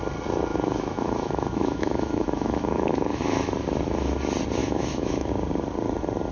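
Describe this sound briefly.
Nine-week-old tabby kitten purring steadily and contentedly while being stroked, a close, continuous purr.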